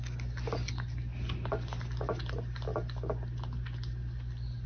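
Domestic cat licking lickable treat paste from a small dish: soft, wet licking clicks, irregular and about two a second, over a faint steady low hum.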